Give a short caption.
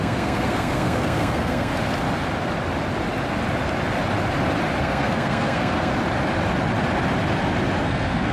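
Steady noise of wind and small waves on open sea water, with wind buffeting the microphone.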